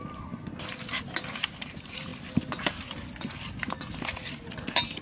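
Pieces of raw aar (river catfish) being mixed by hand with salt and turmeric in a steel bowl. Irregular wet clicks and taps of the fish pieces knocking against each other and the metal bowl, starting about a second in.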